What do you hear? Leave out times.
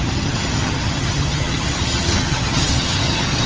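Freight train of autorack cars rolling past, a steady low rumble of wheels on rail.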